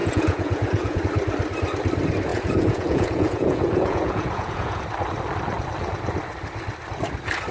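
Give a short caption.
A vehicle's engine running with a steady, fast low pulsing rumble.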